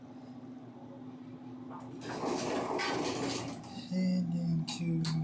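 Otis elevator car arriving at a floor: a steady low hum while it travels, a burst of clattering mechanical noise about halfway through as it stops, then a low hum in two spells with clicks between as the door operator starts opening the doors.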